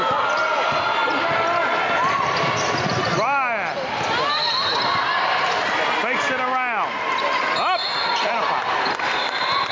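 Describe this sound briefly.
Indoor basketball game sound: a steady wash of crowd and players' voices, the ball bouncing on the hardwood, and sneakers squeaking. A referee's whistle sounds a few times.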